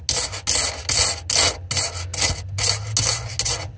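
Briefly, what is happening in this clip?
Handling noise of a faucet being unpacked and installed: an irregular run of short rubbing and scraping strokes with a few clicks as cardboard, hoses and fittings are handled, over a faint steady low hum.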